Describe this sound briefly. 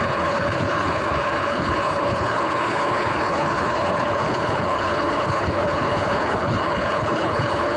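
Sur-Ron X electric dirt bike under way.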